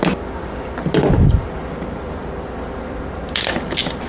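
Handling noise from working with wires and hand tools on a wooden workbench: a sharp click just after the start, a short cluster of knocks with a dull thump about a second in, and two sharp clicks near the end as a crimping tool is taken up.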